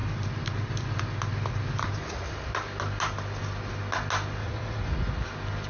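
Light clicks and scrapes of a small plastic scoop working gritty pumice-and-leaf-mould potting mix in a plastic pot, the sharpest ticks coming in a cluster about two and a half to four seconds in, over a steady low hum.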